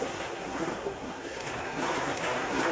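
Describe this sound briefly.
Sea surf washing and sloshing against the shore in uneven swells, with wind buffeting the microphone.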